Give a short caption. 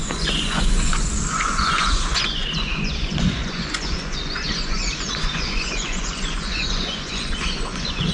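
Several songbirds singing together, many short high chirps and trills overlapping throughout.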